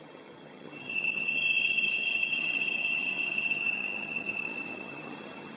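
Shinkansen train running with a steady rumble. About a second in, a high-pitched steady squeal rises over it, holds for a few seconds and then fades.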